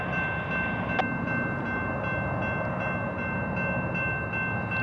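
Railroad grade crossing warning bell ringing steadily while the crossing signals are active, with one sharp click about a second in.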